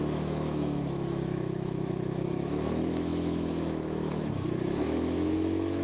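Motorcycle engine running on the move, a steady hum whose pitch dips briefly about four seconds in and then settles at a new steady pitch.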